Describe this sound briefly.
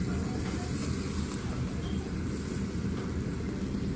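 Steady low rumble of restaurant room noise, with no distinct events.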